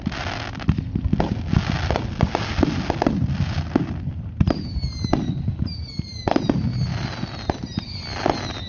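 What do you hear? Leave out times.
Aerial fireworks launching and bursting in quick succession: a continuous run of sharp bangs over a crackling haze.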